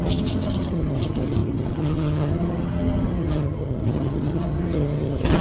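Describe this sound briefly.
Knuckle-boom grapple crane truck's engine and hydraulics running under load, with a steady pitch that rises and falls in slow waves as the crane is worked.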